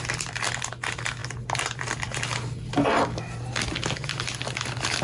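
Plastic wrapping crinkling and rustling in a run of quick, irregular crackles as hands handle the packaging around a box.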